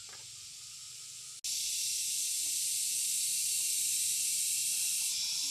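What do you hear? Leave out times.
Steady high-pitched drone of insects filling the air, jumping abruptly louder or softer several times.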